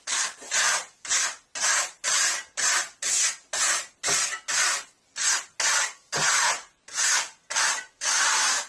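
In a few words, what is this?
plaster trowel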